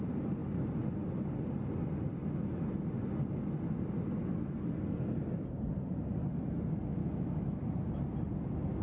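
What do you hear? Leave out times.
Steady cabin noise of a Boeing 737-800 in flight, heard from a seat inside the cabin: a constant low rush of airflow and engine noise.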